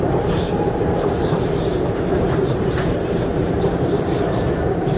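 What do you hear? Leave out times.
Cabin noise of a Singapore MRT train under way: a steady rumble of wheels on the rails, with a few brief high squeals.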